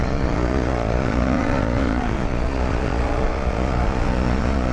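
Honda CBR300R single-cylinder motorcycle engine accelerating under way. Its pitch rises for about two seconds, drops at an upshift, then climbs again. Heavy wind rumble on the microphone runs underneath.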